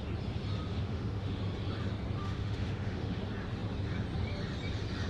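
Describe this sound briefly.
Birds calling on and off, with short, repeated calls throughout, over a steady low hum.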